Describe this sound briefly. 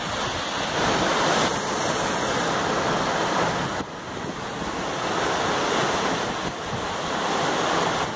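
Loud, steady rush of a river in full flood, fast brown water churning and surging over its banks.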